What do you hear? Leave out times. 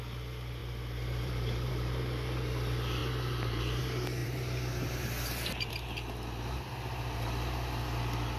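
Diesel engines of a dump truck and a Komatsu crawler bulldozer running steadily.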